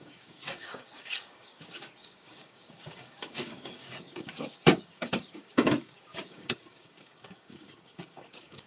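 Rubber hoses and stiff aluminum cable being handled on a plastic folding table: scattered scrapes, rustles and knocks. The loudest is a sharp knock about five seconds in, with a cluster of knocks about a second later.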